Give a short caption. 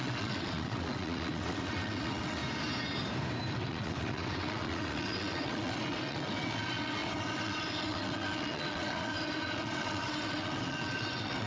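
BNSF double-stack intermodal train rolling past.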